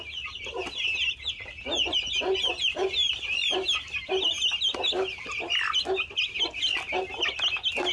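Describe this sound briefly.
A flock of young mixed Índio Gigante and Brahma chicks peeping constantly in a dense high-pitched chorus as they crowd the feeder. The chicks are hungry and frantic for feed.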